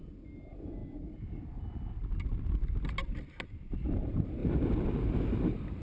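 Airflow buffeting the microphone of a camera on a paraglider in flight: a low rushing that swells and eases, with a brief cluster of clicks about two and a half to three and a half seconds in.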